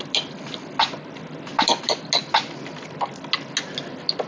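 Light clicks and taps of hard plastic as the pieces of an Omnibot 5402 robot's gripper are handled and fitted back together, with a quick run of about five clicks around two seconds in.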